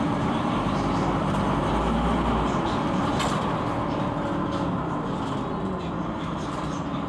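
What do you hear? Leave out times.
Scania NewOmnicity city bus heard from inside the passenger cabin, its engine and drivetrain running with a steady low hum.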